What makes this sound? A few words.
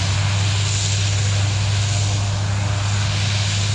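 turboprop aircraft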